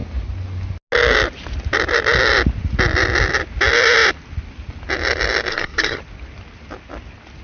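Parrots giving harsh, loud squawks: five drawn-out calls in a row, each about half a second to a second long, the last one fainter.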